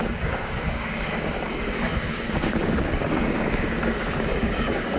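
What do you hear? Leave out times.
Mountain bike riding down a dirt trail: steady tyre and wind noise on the microphone, with the bike's chain and frame rattling in quick clicks over bumps and louder surges on rough sections.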